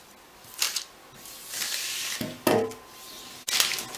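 Scissors snipping through thin pattern paper and paper rustling as the cut pieces are handled, with a sharp clack near the end as the scissors are set down on the table.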